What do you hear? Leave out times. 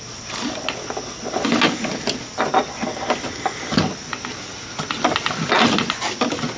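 Scattered plastic clicks and short rattles of a small portable cassette player's plastic case, keys and circuit board being handled and fitted back together.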